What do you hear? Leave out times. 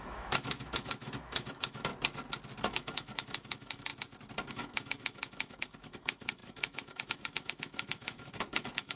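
1963 Olivetti Lettera 22 portable manual typewriter being typed on: fast runs of sharp key and typebar strikes on the platen, broken by a few short pauses.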